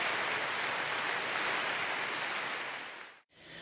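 Audience applauding, then fading out just over three seconds in.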